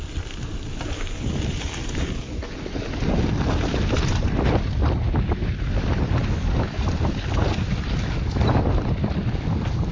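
Wind buffeting the camera microphone as a mountain bike rolls along a gravel road and then onto a rough dirt trail. From about three seconds in it gets louder, with many short knocks and rattles from the bike over the bumpy trail.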